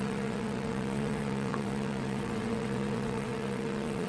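Steady low hum made of several constant tones, with one faint click a little under two seconds in.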